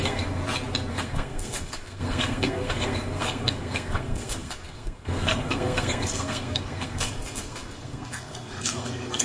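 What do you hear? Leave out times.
Close-miked chewing of paneer chowmein and fried rice.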